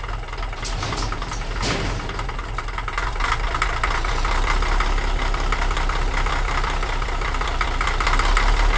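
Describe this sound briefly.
Caterpillar D318 diesel engine of a Link-Belt LS-90 dragline running steadily after a cold start.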